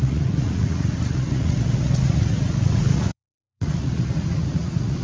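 Steady low rumbling background noise with a hiss above it, cut by a half-second dropout to complete silence about three seconds in.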